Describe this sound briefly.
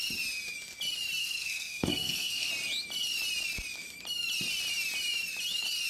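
A ground fireworks cake firing shot after shot into the air: sharp launch pops and thumps in quick clusters, a few of them with a short rising whistle. A steady, fast, high chirping runs underneath throughout.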